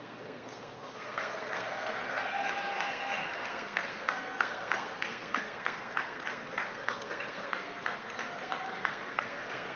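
Ringside spectators applauding, swelling about a second in, with individual claps standing out at about three a second, and a few voices calling out over it.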